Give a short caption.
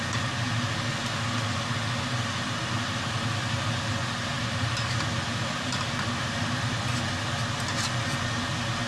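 Stuffed eggplants frying in a pan of oil, a steady sizzle over a low hum, with a few light metal clinks of a fork and slotted spoon as the fried eggplants are lifted out.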